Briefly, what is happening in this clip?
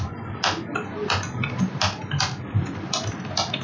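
Computer keyboard typing.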